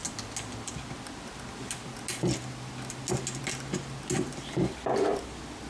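Scattered light clicks and taps of hands working a small adhesive container and its cap and handling card stock pieces on a cutting mat, with a louder brief one about four and a half seconds in.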